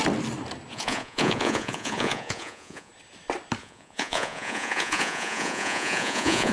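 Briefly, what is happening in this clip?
Skateboard wheels rolling on pavement, with sharp clacks of the boards hitting the ground as the skaters try tricks.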